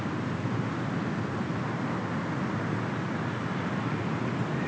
Neringos sav., Lithuania - Field Near the Art Colony
Recordist: Aleksandar Baldazarski
Description: In the field near the Nida Art Colony. Subtle bird sounds in the distance, cars in the background and wind noises. Recorded with ZOOM H2N Handy Recorder.
4 August, 17:44